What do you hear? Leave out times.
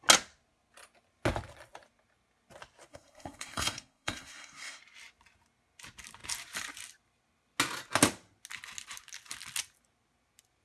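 Kitchen handling noises as meat is laid into a hot sandwich maker and the maker is closed.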